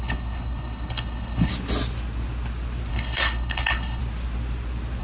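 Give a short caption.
Hands handling sticker sheets and paper on a desk: a few faint, sharp clicks and taps.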